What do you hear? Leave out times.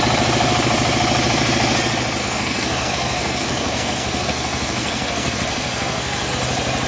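Homemade engine-driven bandsaw mill running steadily while its blade rips through a teak log.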